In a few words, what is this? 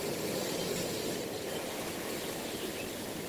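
surf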